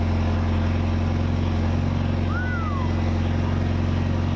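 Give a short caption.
Mitsubishi Lancer Evolution X's turbocharged four-cylinder engine idling steadily, heard from inside the cabin.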